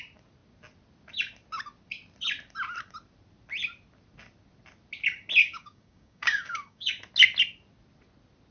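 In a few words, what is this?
budgerigar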